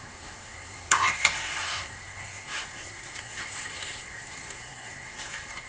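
A metal fork clinks and scrapes against a non-stick frying pan while lifting the edge of a lahmacun. The loudest cluster of clicks comes about a second in, with a few lighter taps later, over a faint sizzle of the flatbread cooking.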